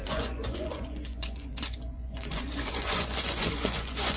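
Clear plastic zip-top bag crinkling as it is handled and a beaded bracelet is worked into it, with a few light clicks scattered through.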